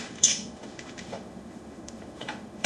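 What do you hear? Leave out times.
Hard plastic parts of a Green Star twin-gear juicer clicking, knocking and squeaking as the housing is worked loose and pulled off the gears.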